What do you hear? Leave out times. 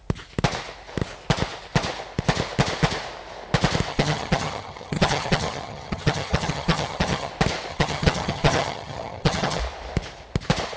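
A Lesli Dezemberfest 512-shot, 20 mm compound firework firing in rapid succession: dense runs of sharp bangs and pops, with brief lulls between the clusters.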